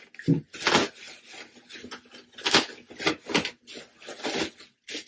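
Plastic bubble wrap being unwrapped by hand, rustling and crinkling in irregular bursts.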